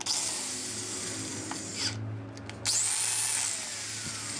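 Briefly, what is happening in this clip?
A handheld electric power tool working on an engine's cylinder head, run in repeated short bursts. Each burst spins up to a high whine and winds down again.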